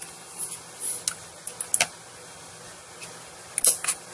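Scattered light clicks and ticks from handling an opened laptop hard drive and its USB-to-SATA adapter, with one sharper click near the end, over a faint steady hum.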